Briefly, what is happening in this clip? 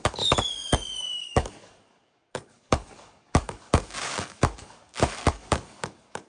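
Consumer firework cake (500 g / 200 g aerial cakes) firing: a rapid volley of shots and bursts, with two falling whistles among them.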